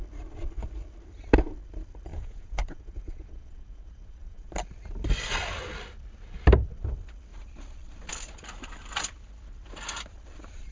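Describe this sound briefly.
Handling noise from a hand-held camera at a glass vivarium: a few sharp knocks and clicks and short rustling scrapes over a low steady hum, the longest scrape as a hand brushes close to the microphone.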